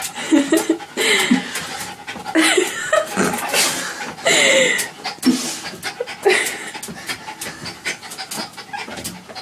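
Jack Russell terrier panting hard in excitement over his toy, with scattered sharp clicks.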